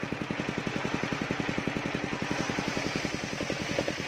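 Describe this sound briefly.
Large engine-driven table circular saw running steadily while ripping a sengon (albasia) board lengthwise, the engine's steady running note under the hiss of the blade in the wood.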